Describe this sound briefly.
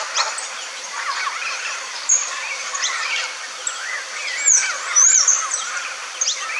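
Several songbirds singing and chirping together.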